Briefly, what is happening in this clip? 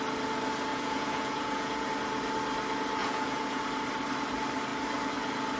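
Tank sprayer's pump running with a steady hum.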